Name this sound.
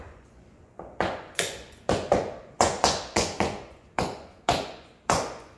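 hammer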